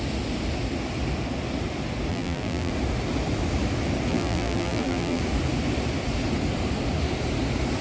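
Steady rumble of wind on the microphone mixed with ocean surf washing over the rocks.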